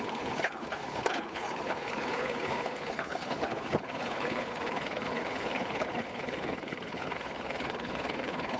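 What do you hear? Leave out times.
Kubota KX71-3 mini excavator travelling on gravel: its three-cylinder diesel runs steadily under a steady whine, and the rubber tracks crunch and crackle over the stones.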